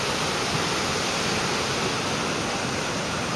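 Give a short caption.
Cheonjiyeon Waterfall's twin falls pouring into their plunge pool.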